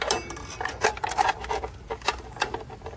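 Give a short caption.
Irregular clicks, taps and light knocks of e-bike parts being handled: a wiring cable and the battery mount plate with its plug connectors rattling against the frame and battery housing as the cable is worked into place.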